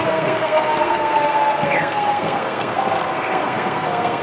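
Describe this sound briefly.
Fire engine siren wailing: one long tone that has just risen and now slowly falls in pitch, over steady street traffic noise. Short high chirps sound several times over it.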